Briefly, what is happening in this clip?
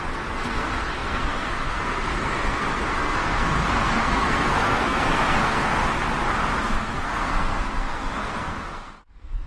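Jet engine noise from an Airbus A350-1000's Rolls-Royce Trent XWB engines: a loud, steady roar with a low rumble beneath, swelling and easing slightly.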